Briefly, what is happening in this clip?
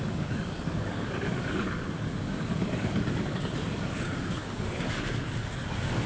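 Electric-hauled freight train passing close by at speed.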